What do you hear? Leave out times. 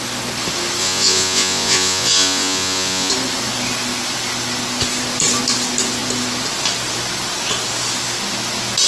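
Metal scraping and tapping on a stainless steel pot as cake batter is poured out into a foil tray. Scattered light clicks come first.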